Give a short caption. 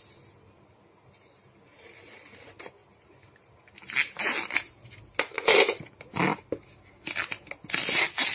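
Scissors cutting and tearing open a plastic mailer bag.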